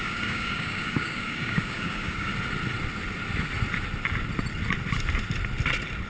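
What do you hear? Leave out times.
Wind over the microphone and road noise from a moving bicycle, with scattered light rattles.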